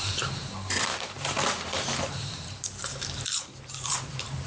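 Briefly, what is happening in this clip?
Potato chips being bitten and chewed: runs of irregular, crisp crunches with short pauses between bites.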